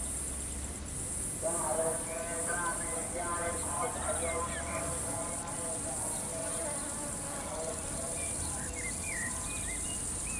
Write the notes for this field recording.
Ambience from Agora, Ancient Messene, with distant amplified voice echoing from the hills. Thanks to Tuned City